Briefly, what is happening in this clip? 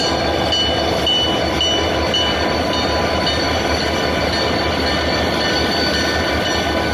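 Florida East Coast EMD GP40-2 diesel locomotives rolling slowly past, engines running steadily with thin high ringing tones over them.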